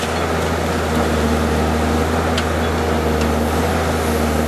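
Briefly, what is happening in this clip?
Forestry forwarder's diesel engine running steadily while its hydraulic crane grapple handles brushwood.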